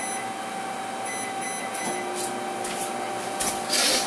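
Microwave oven keypad beeping: one short beep, then three quick beeps about a second later, then the oven starts running with a steady low hum. Near the end there is a louder rustling clatter.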